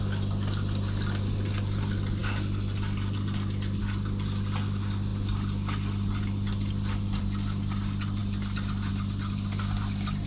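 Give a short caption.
Aquarium equipment running: a steady low hum from the tank's pump, with bubbling, trickling water and scattered faint small clicks.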